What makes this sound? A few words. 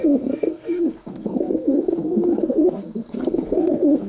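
cassowary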